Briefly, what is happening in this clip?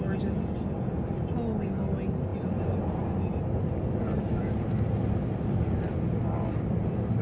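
Car driving at road speed, heard from inside the cabin: a steady low rumble of road and engine noise.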